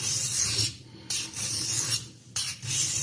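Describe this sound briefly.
Pocket-knife blade drawn over an oiled Norton India Fine aluminium-oxide stone in light finishing passes after the edge has been set.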